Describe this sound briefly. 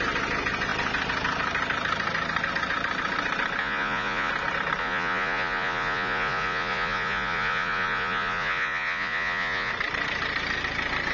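Portable band sawmill running steadily while sawing a teak log: a continuous machine drone with a whine on top and no pauses.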